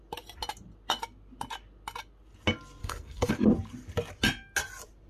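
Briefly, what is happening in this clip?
A spoon stirring and tossing salad ingredients in a stainless steel mixing bowl.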